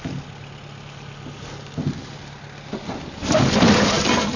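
Tools and gear being moved around in the cargo box of a moving truck: a few light knocks, then a loud burst of clattering and banging about three and a half seconds in.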